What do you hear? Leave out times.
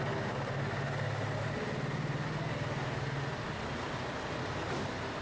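A steady, low engine hum with a fast even throb, like a motor vehicle idling.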